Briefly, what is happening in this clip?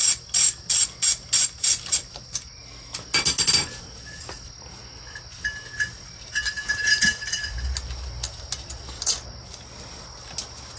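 Hand ratchet clicking as the 8 mm stator-cover bolts of a Suzuki GSX-R 600 engine are backed out.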